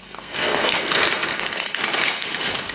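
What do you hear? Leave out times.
Handling noises from preparing dog food at a kitchen counter.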